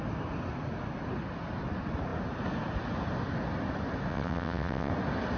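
Pacific Ocean surf breaking, a steady rushing noise, with wind on the microphone.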